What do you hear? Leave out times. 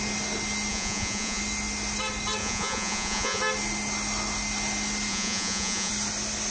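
Handheld electric air blower switched on.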